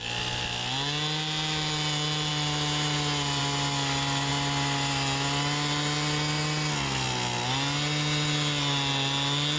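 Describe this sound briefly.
Two-stroke gas chainsaw running at high revs, cutting through a fallen tree trunk. The engine note sags and recovers as the chain bites into the wood.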